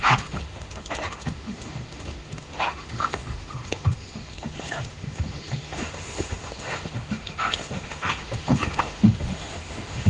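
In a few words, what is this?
dog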